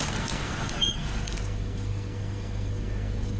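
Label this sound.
barcode scanner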